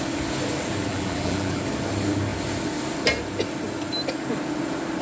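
Beef stew in red wine boiling in an enamelled cast-iron pot, with a few soft pops about three to five seconds in, over a steady hum.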